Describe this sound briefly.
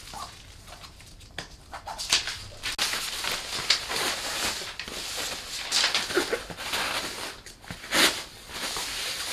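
Plastic packaging crinkling and the stiff fabric sides of a white IKEA storage box, held in shape by plastic sheets, rustling as it is unwrapped, opened out and handled.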